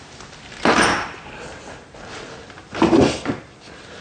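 Handling noises while unpacking parts from a cardboard box: a single knock about a second in as something is set down, then a brief clatter about three seconds in as a bent metal tube handle is lifted out of moulded pulp packing.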